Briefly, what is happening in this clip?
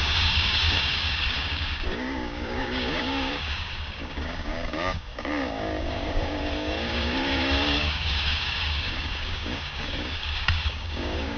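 Dirt bike engine revving up and down with the throttle, its pitch rising and falling continuously, under a heavy low rumble of wind on a helmet-mounted microphone.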